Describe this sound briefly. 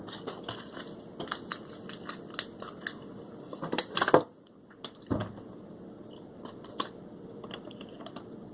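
Handling noise of drink-mix packets being crinkled and torn open.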